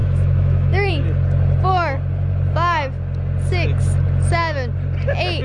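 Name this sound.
voice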